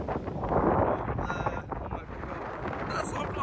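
Wind buffeting the microphone: a loud, rough rumble that swells to a gust about half a second in.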